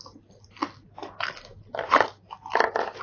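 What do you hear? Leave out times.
Close-miked eating: a long run of crisp crunching bites and chewing of raw green vegetables and crispy fried fish.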